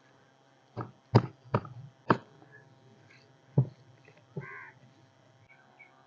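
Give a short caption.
Large knife chopping through a tuna's head and backbone onto a table.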